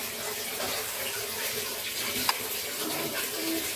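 Thick milk custard spooned onto pudding in a plastic cup: a faint, steady wet pouring sound, with a light click about two and a half seconds in.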